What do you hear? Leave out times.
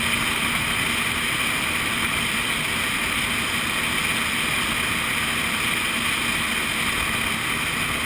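Personal watercraft running steadily across open water, heard from on board: a constant engine hum under a steady rush of water and wind.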